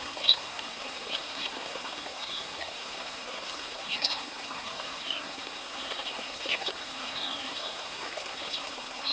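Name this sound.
snow bunting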